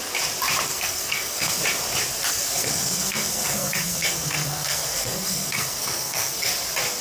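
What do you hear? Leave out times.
Wok fried rice being stir-fried over a steady sizzling hiss.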